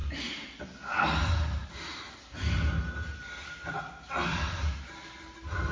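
Heavy rhythmic breathing from people doing push-ups: a forceful exhale with each rep, about one every second and a half.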